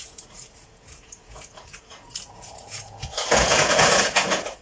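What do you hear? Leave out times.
Kitchen handling sounds as raw prawns are laid on a parchment-lined baking tray among pieces of seabass: scattered small clicks and rustles.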